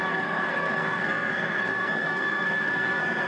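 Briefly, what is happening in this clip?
Helicopter engine and rotor running steadily, heard from inside the cabin: a constant high whine over a dense mechanical drone.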